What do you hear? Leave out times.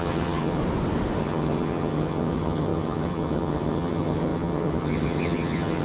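Ocean surf breaking and washing up the beach with wind on the microphone: a steady rush that swells now and then as waves come in.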